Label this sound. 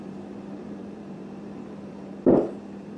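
spoon and bowl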